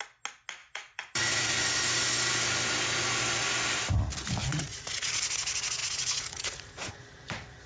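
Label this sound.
wooden mallet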